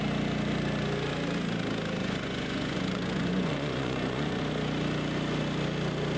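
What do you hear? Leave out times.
Chainsaw running steadily at high revs under load as it rip-cuts a log lengthwise in a chainsaw mill, its pitch wavering briefly a couple of times.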